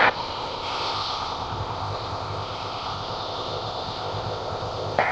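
Airbus A220-300's Pratt & Whitney PW1500G geared turbofans running at taxi power, a steady hum with a faint whine. A burst of band-limited air traffic control radio hiss cuts off just after the start and starts again near the end.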